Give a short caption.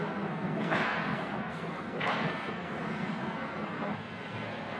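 Ice hockey rink play.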